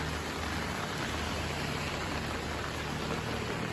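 Heavy rain pouring down steadily, with a steady low hum underneath.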